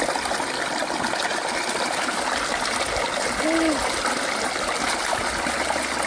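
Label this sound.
water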